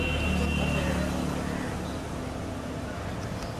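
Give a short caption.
A low steady hum, like a running engine, under outdoor background noise.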